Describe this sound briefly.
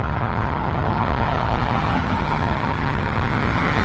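Cars passing close by on a paved road, their tyre and engine noise swelling and fading.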